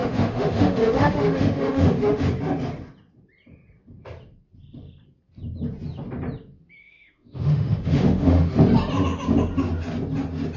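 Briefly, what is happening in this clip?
Loud, rough rubbing and scraping in two long stretches.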